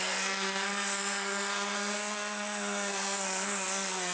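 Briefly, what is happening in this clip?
Dodge Ram's Cummins inline-six turbodiesel held at high, steady revs under full load while pulling a weight-transfer sled.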